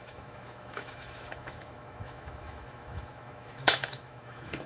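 A few faint ticks, then two sharp clicks about a second apart near the end, over a low steady hum.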